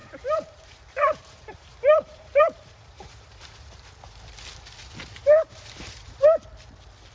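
Hunting dog giving short, high yelping barks: several in quick succession, then a pause of about three seconds, then two more about a second apart.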